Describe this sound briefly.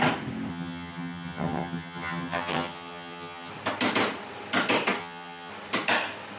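Wood and hand tools knocking in a workshop: a dozen or so sharp, irregular strikes.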